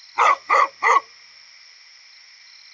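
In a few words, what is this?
dog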